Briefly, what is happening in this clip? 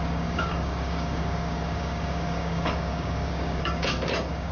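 Hitachi Zaxis 280 excavator's diesel engine running steadily while the arm works a hanging rotating grab. Several sharp metal clanks come through.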